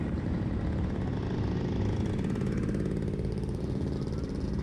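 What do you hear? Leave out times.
A small engine running steadily close by with a rapid, even pulsing, over the noise of road traffic.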